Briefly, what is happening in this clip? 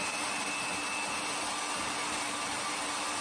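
Milwaukee portable band saw running steadily while cutting a flat metal bar, with a steady motor whine.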